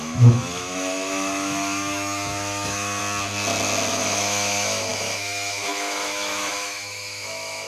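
Small electric toy motor spinning a plastic fan blade: a steady whirring hum that rises in pitch over the first second as it spins up, with one loud knock about half a second in.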